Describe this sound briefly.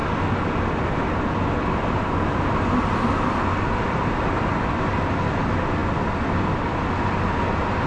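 Steady driving noise of a lorry on the motorway: a constant low engine drone with tyre and road noise, unchanging throughout.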